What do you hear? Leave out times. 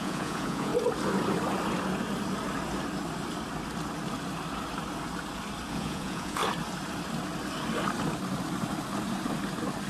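Water swirling steadily in a whirlpool draining through a hole.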